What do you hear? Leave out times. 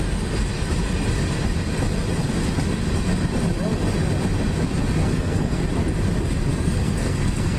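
Freight train's tank cars and covered hopper cars rolling past close by: a steady rumble and clatter of steel wheels on rail.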